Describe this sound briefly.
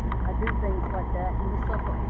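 Street traffic at an intersection: a loud, steady low engine hum from passing and waiting vehicles, with faint voices over it.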